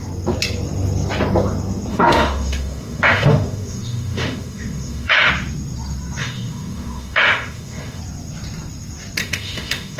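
A cat and kitten eating rice from a metal plate: quiet clicks of eating, broken by four louder knocks and clinks of the plate, the loudest about halfway through.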